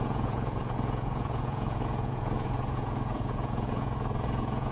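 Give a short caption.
A Royal Enfield Classic 500's air-cooled single-cylinder engine with a Hitchcock's aftermarket exhaust, running under way on the open road.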